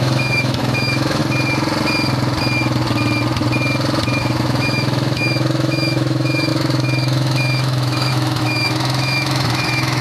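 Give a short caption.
Honda CG-125's air-cooled single-cylinder four-stroke engine running steadily on its stand, freshly rebuilt with the tappets set loose so they tick.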